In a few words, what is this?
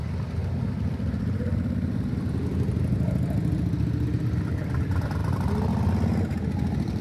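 motorcycle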